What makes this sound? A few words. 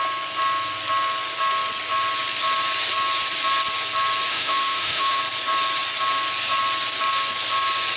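model train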